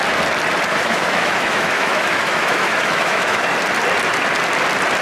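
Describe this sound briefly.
Large football stadium crowd applauding: dense, steady clapping from thousands of fans.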